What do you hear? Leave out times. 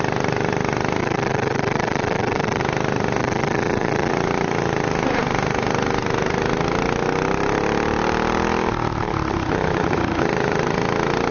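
Racing go-kart's single-cylinder four-stroke clone engine running hard under the onboard camera.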